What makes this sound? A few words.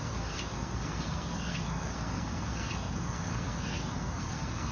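insect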